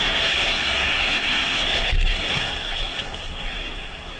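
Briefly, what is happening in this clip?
Wind buffeting the microphone over the rumble and rattle of a Trek Remedy mountain bike rolling fast down a loose gravel and dirt trail. There are a few sharp thumps from bumps.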